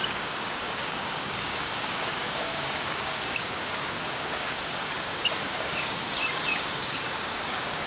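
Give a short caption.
Outdoor ambience with several birds calling over a steady hiss.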